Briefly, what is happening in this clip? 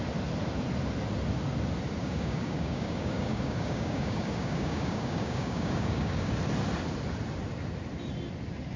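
Heavy surf of a rough sea during a severe sea surge, waves breaking and washing over a rock seawall in a steady roar of water, with wind buffeting the microphone.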